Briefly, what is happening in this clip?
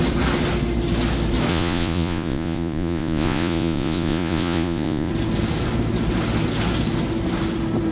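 Single-deck diesel bus heard from inside the passenger saloon, under way with a constant low rumble.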